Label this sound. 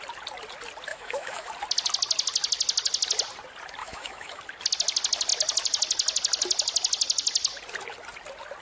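prinia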